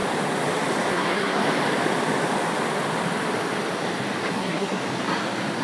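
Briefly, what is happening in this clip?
Steady rush of water flowing over the rocks of a forest stream.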